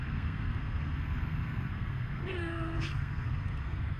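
A cat meows once, a short call about two and a half seconds in, over a steady low rumble.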